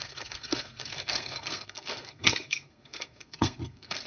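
Thin clear plastic bag crinkling as the multimeter wrapped in it is handled, with two sharper clicks about two and a half and three and a half seconds in.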